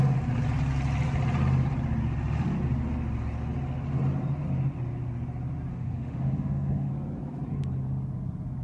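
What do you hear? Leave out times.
Modified Jeep Wrangler YJ race car's engine revving in surges as it crawls up a rocky climb, growing fainter as it moves away.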